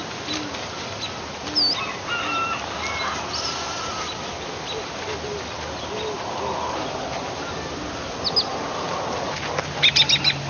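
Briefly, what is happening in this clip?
Birds calling: scattered short chirps and whistles.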